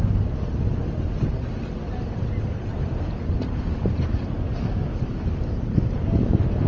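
Wind rumbling on the microphone over open harbour water, gusting stronger near the end.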